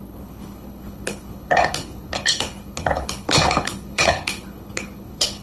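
A bar of dark chocolate being snapped into pieces by hand: a quick, irregular series of about a dozen sharp snaps, starting about a second in.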